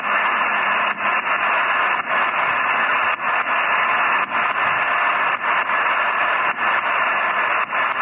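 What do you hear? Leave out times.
Hiss and static from a shortwave HF receiver tuned to the 8122 kHz voice channel with no one transmitting, held to the narrow voice band of the radio. The steady hiss is broken by many brief dropouts.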